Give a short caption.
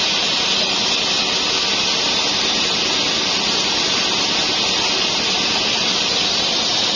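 Band sawmill running steadily, its blade cutting lengthwise through a trembesi (rain tree) timber block; an even, unbroken noise with no pauses.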